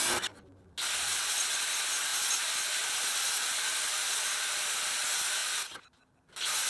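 Steel tube end being ground on a power grinder, a harsh hiss each time the metal is pressed to the abrasive. There are three passes that start and stop abruptly: a short one at the start, a long one of about five seconds, and another near the end.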